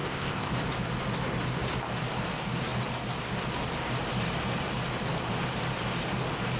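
Flat-belt-driven metal lathe in a steam-powered line-shaft shop running steadily under cut, an even mechanical clatter and hiss over a constant low hum.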